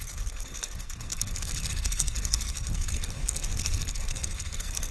spining sculptures on a display of a thrift shop in Sougia (sony d50)